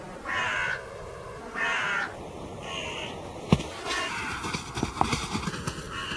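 Harsh, caw-like animal calls: two loud ones about a second apart near the start, then several fainter ones. A few sharp knocks come in the second half.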